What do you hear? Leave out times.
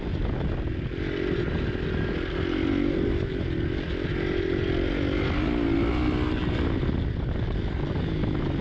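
Motorcycle engine heard from a camera mounted on the bike, revving up and down as the rider accelerates, shifts and backs off around the dirt track, with a few knocks from the bike over rough ground.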